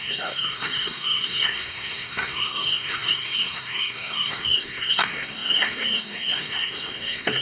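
Crickets chirping in an even, repeating rhythm, several pulsing trills layered together. A few soft knocks come in the middle, and low thuds near the end.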